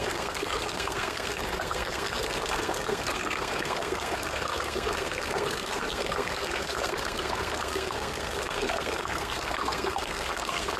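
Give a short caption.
Creek water running and splashing over rocks: a steady, unbroken rush with many small splashes throughout.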